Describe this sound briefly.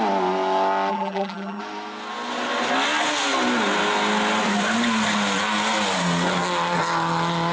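Racing Alfa Romeo hatchback's 1600 cc engine revving hard, its pitch climbing and falling again and again as it accelerates and lifts between slalom cones, with several short sharp drops in the revs.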